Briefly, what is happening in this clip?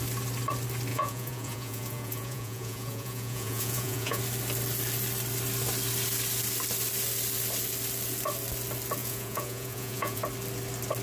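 Garlic and onion sizzling in hot oil in a pot, stirred with a wooden spatula that knocks against the pot now and then, over the steady hum of a kitchen fan.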